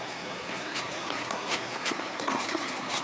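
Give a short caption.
Tennis rackets striking a ball in a doubles rally: a serve.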